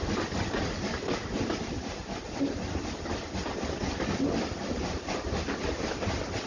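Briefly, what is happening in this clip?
Passenger carriages of a steam-hauled train running along the track, heard from an open carriage window: a steady running rumble with the wheels clicking on the rails.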